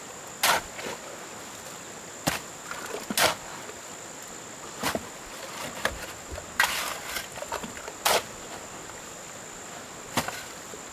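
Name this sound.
wood chopping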